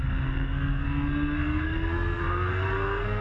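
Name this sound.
motorcycle engine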